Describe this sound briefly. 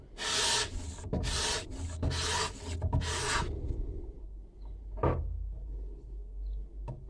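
A wet-and-dry abrasive bar on a homemade Edge Pro-style guided sharpener scrapes along a steel knife edge in about five quick rasping strokes. A little later comes a single sharp knock.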